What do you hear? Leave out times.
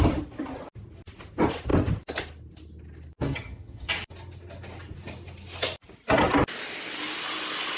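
Kitchen cabinet parts being handled and fitted: a run of wooden knocks, bumps and short scrapes.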